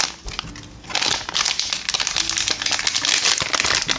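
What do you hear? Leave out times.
Crinkly plastic blind-bag packaging rustling and crackling as it is handled and pulled open.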